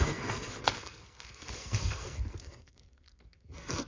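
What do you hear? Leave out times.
Bubble wrap and cardboard packaging crinkling and rustling as a box is opened and its wrapped contents handled.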